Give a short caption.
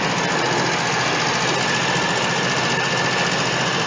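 Ford 6.8-litre V10 gasoline engine running steadily.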